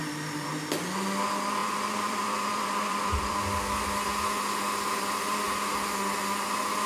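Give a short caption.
Electric mixer-grinder's blender jar beating a runny batter of flour, milk, eggs and oil.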